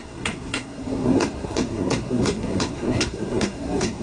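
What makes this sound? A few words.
hammer on anvil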